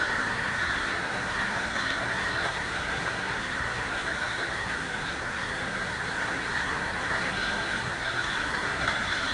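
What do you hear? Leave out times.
Steady rush and splash of river current around a kayak's bow and paddle as it is paddled through choppy water.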